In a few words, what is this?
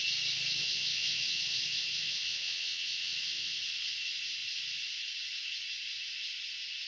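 insects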